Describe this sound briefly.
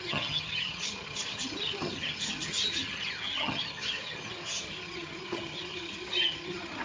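Caged birds in an aviary chirping and chattering continuously.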